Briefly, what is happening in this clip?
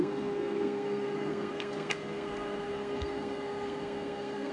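HP LaserJet MFP M140w laser printer powering up: a couple of clicks from its power button.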